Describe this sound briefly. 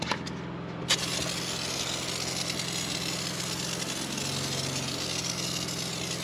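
Vacuum cleaner sucking at car floor carpet through a ribbed hose: a steady rushing noise with a thin whistle that comes and goes as the nozzle moves.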